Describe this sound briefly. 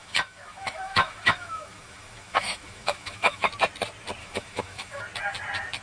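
Steel cleaver striking a round wooden chopping block: first a few heavy, spaced whacks as the garlic cloves are crushed under the flat of the blade.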